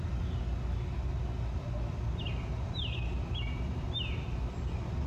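Outdoor backyard ambience: a steady low rumble with a bird giving about four short, falling chirps from about two to four seconds in.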